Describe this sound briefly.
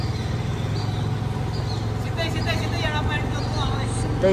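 Motorcycle engine running steadily at low speed, with brief voices now and then.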